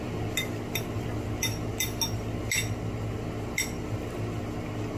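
Cutlery clinking against dishware: about seven light, ringing clinks at irregular spacing over the first four seconds, the loudest a little under three seconds in.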